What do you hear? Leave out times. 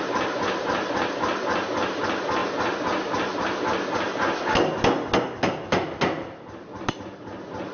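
Air-powered power hammer running.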